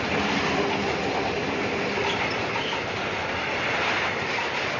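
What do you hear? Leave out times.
Freight train passing close by: the DE 33000-class diesel-electric locomotive.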